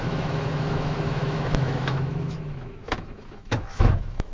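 Case IH tractor engine running, heard from inside the cab, shut off just under three seconds in. After that come several sharp clicks and a heavier thump from the cab door.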